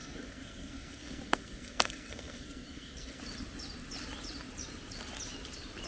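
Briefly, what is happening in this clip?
Small forest stream running steadily.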